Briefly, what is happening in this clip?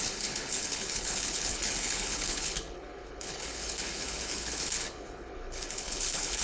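Stick-welding arc from a 2.5 mm electrode on 2 mm sheet at about 60 amps, fed by a Daniu MINI MMA-200 inverter welder.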